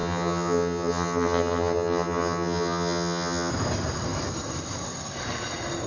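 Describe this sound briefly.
Double-stack intermodal freight train's well cars rolling past close by: a steady loud rumble and rattle of wheels and cars, with high wheel squeals coming and going at several pitches.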